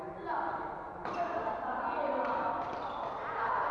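A badminton racket hitting a shuttlecock with one sharp crack about a second in, with spectators chattering throughout.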